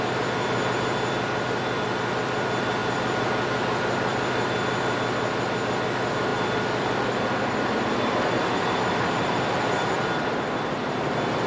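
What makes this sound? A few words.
engine room machinery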